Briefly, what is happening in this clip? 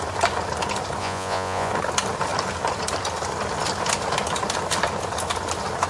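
Fire crackling: a steady hiss with sharp pops at irregular intervals.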